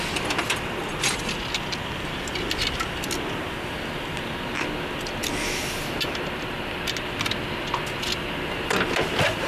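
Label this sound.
car door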